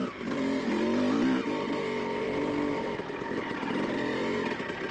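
Honda CR250 250cc single-cylinder two-stroke dirt bike engine pulling in second gear as the throttle is rolled on. Its note swells, then drops back about one and a half seconds in and runs on lower.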